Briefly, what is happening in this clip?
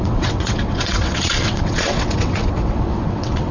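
Trading-card pack wrappers being torn open and crinkled by hand.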